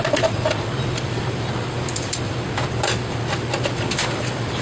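Small scattered clicks and taps of a Phillips screwdriver and screws against the steel chassis and mounting bracket of a car stereo head unit, a cluster at first, then single clicks, over a faint steady low hum.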